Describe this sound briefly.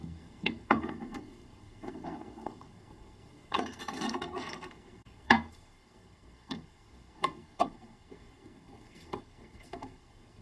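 Chrome-plated metal parts and screws of an antique Peugeot hand coffee grinder being fitted onto its wooden base.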